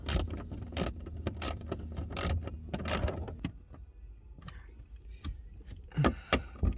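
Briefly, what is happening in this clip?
Hand ratchet with socket tightening a nut on a dashboard mounting stud, its pawl clicking on each back-stroke.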